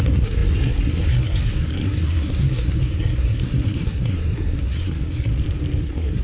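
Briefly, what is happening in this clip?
A steady, low ambient rumble from a sound-design drone, with a faint hiss and crackle above it.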